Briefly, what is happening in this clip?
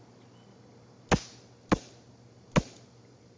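A CO2 pellet pistol being fired at a glass-backed phone, about two dozen sharp cracks.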